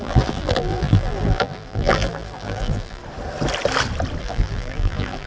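Wind buffeting the microphone and water lapping at a fishing boat while a musky is fought to the landing net, with scattered knocks and clicks of gear in the boat and a brief rush of splashing about three and a half seconds in.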